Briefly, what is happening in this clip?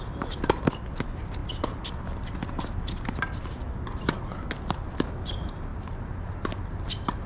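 Footsteps and scuffing on a hard tennis court with scattered sharp taps of a tennis ball, over a steady low rumble of wind on the microphone.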